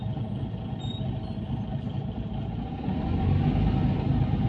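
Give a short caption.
Mercedes-Benz O405N2 city bus heard from inside the passenger cabin.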